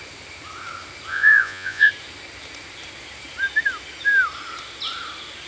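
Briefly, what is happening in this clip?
Blue-winged pitta calling.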